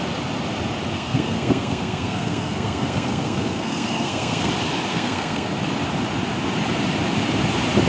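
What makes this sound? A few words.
ocean waves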